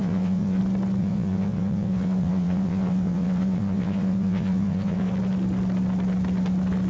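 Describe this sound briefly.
Airboat's engine and air propeller running at speed: a loud, steady drone with a strong low hum.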